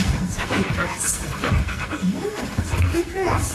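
A dog panting in quick repeated breaths.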